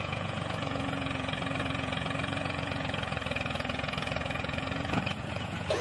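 A small motor running steadily with a rapid buzzing pulse. It stops about five and a half seconds in, and a steady higher hum takes over.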